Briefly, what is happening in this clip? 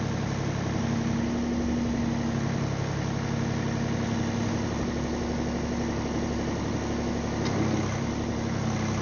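Ford 555 backhoe loader's diesel engine running steadily as the backhoe arm is worked.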